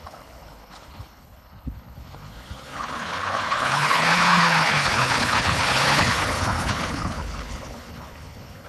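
Vauxhall Corsa's engine revving up and dropping back over about five seconds, with a loud rushing hiss that swells and fades with it, as the car spins its wheels on ice.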